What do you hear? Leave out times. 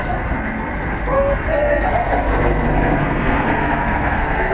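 Steady rush of road traffic from cars passing on the adjacent road, with snatches of people talking over it.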